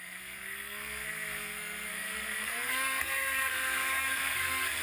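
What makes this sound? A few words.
snowmobile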